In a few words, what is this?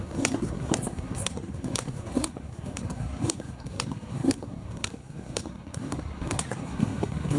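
jump rope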